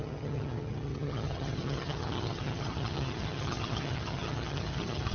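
Chicken masala cooking in a pan in its own juices with no water added, a faint steady sizzle that turns a little brighter about a second in.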